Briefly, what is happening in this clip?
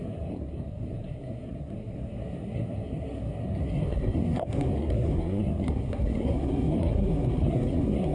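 Mountain bike rolling fast down a dirt trail, heard from a helmet camera.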